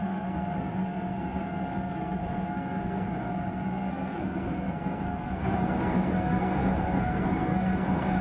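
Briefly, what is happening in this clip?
Steady road and engine drone of a moving car, heard from inside the cabin, with a low hum running through it.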